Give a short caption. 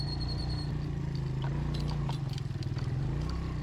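Big-bore motorcycle engine running steadily at low revs.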